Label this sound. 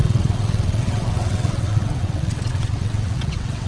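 motorbike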